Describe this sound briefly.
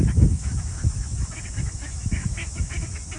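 A flock of ducks calling with many short quacks throughout, over a steady high hiss.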